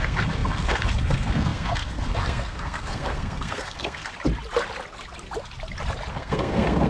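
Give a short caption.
Knocks, clatters and scrapes of gear and a paddle against a wooden canoe's hull as it is slid into the water and loaded.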